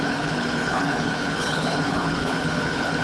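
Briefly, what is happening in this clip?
Steady mechanical hum and rumble inside a closed lift car, with a constant mid-pitched tone over a low drone, sped up to double speed.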